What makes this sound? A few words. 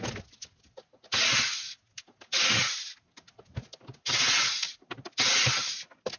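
power driver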